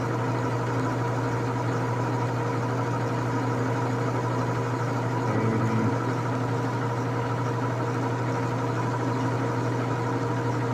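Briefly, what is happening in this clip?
Grizzly metal lathe running steadily under power while its cutting tool takes a cut in the steel workpiece, a constant mechanical hum from the motor and geared headstock with the hiss of the cut.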